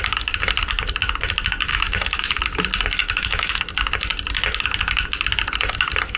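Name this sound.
mechanical keyboard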